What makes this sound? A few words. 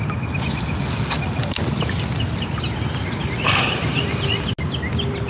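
bird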